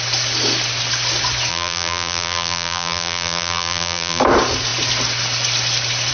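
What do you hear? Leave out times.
Pork tenderloin pieces sizzling gently in oil in a frying pan, with a few sharp pops of spattering oil.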